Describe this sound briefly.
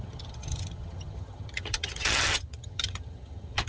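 Light metallic clicks and rattles as locking pliers are worked on a square aluminum tube frame, over a steady low rumble.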